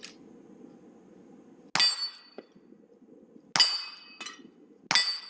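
Three rifle shots at steel targets, about one and a half, three and a half and four and a half seconds in. Each is followed by the ringing of struck steel plates and a smaller metallic clank about half a second later.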